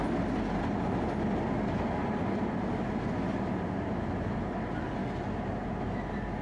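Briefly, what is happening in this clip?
General Motors-built class 664 diesel-electric locomotive passing close by.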